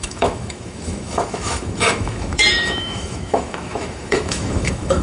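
A kitchen knife cutting segments out of a pink pomelo on a wooden cutting board: light, irregular taps and knocks of the blade on the board, one with a brief metallic ring about two and a half seconds in.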